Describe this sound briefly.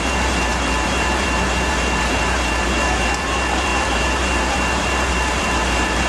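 Steady noise of heavy rain over the low, even hum of idling vehicle engines, with a few thin, steady whistling tones on top.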